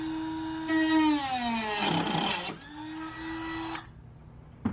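Handheld rotary tool spinning at a steady high pitch. Its pitch drops as it bites into a plastic zip tie, it cuts through with a rasping sound, then it spins freely again at full speed before switching off about four seconds in.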